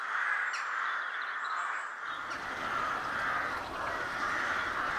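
Crows cawing in a continuous harsh chorus, with a few faint small-bird chirps.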